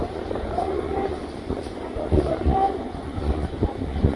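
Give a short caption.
Wind buffeting the microphone in gusts, with indistinct voices of people talking near the camera.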